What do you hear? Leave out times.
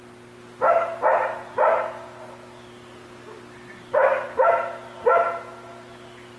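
A dog barking in three quick runs of sharp barks, about a dozen in all.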